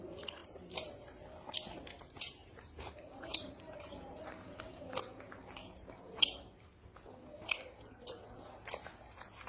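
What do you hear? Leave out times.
A baby macaque chewing and biting food.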